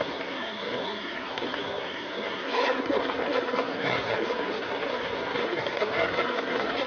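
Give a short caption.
Picaso 3D Builder FDM printer printing: its stepper motors whine in quick, shifting tones as the print head moves, at times with a high tone that wavers up and down. A few sharp clicks stand out.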